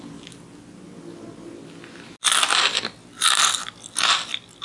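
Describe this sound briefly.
Crunchy bites and chewing of crispy fried grated potato topped with melted cheddar.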